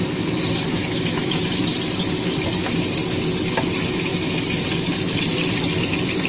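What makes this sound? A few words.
frying fish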